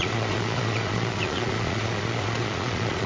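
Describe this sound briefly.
Two bantam chicks peeping.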